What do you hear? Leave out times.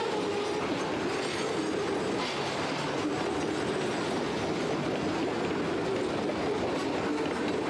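Hopper cars of a long ore pellet freight train rolling steadily past, a loud continuous rumble with the wheels clattering over the rails.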